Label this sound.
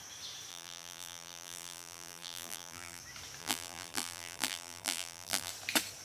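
hoe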